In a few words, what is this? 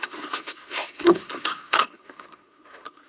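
plywood panels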